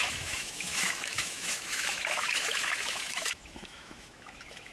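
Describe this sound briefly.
Water splashing and sloshing in a large steel pot as a whole skinned goat carcass is rubbed and washed by hand.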